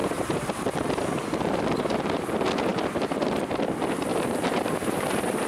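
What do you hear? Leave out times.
Steady rush of wind on the microphone from a moving car's open side window, over the car's road noise.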